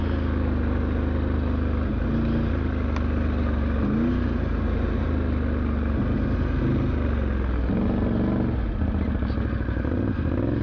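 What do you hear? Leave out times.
ATV engine running steadily while riding.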